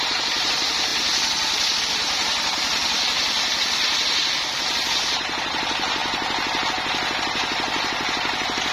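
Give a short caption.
Single-cylinder horizontal diesel engine running steadily, driving a circular sawmill blade.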